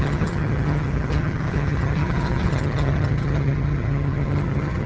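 Motor scooter engine running steadily while riding, with road and wind noise over it and scattered light rattles and clicks.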